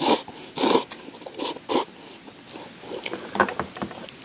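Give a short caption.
Instant buldak ramen noodles slurped off a fork in several long sucking draws.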